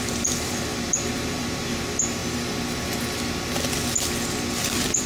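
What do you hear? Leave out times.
Male painted bunting bathing in a shallow concrete birdbath.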